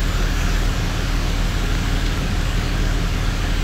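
2007 Buick Lucerne's 3800 Series III V6 idling, heard from inside the cabin as a steady low hum under an even hiss of air from the climate-control vents.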